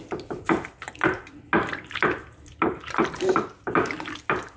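A hand squeezing and mixing chicken pieces in a thick yogurt marinade in a glass dish: irregular wet squelches, about two or three a second.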